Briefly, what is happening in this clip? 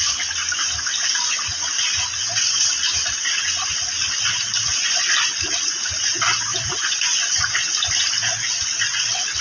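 Water dripping and trickling from a mossy rock overhang into a shallow pool: a steady gurgling hiss dotted with many small, irregular drip ticks.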